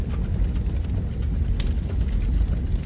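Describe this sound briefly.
Fire burning in a fireplace: a steady low rumble of flames with a few sparse, faint crackles.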